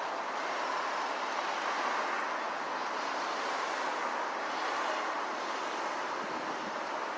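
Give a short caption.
Steady city street traffic noise.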